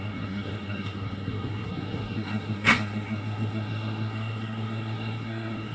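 Steady, even engine rumble with a fast pulsing throb. One sharp click comes about two and a half seconds in.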